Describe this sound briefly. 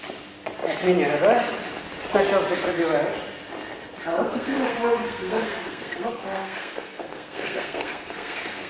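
A man's voice counting out a boxing drill cadence ("и два, и два").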